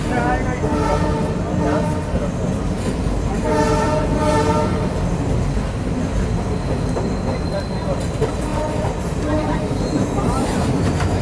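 Passenger train coaches rolling slowly along the track, heard from an open door: a steady low rumble with wheel clatter. A thin high whine runs through the second half and rises in pitch near the end.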